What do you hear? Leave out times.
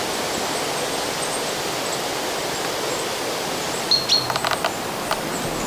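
Great spotted woodpecker in a pine.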